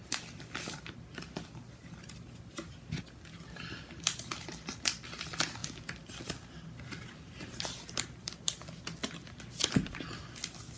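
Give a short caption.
Plastic pocket pages of a card binder crinkling and rustling as baseball cards are slid into the sleeves.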